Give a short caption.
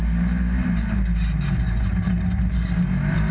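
2015 Polaris RZR 1000XP side-by-side's twin-cylinder engine racing.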